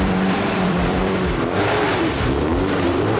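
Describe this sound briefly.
Off-road 4x4's engine revving up and down as it pushes through a muddy bog, its pitch rising and falling repeatedly, with mud and water splashing from the spinning wheels.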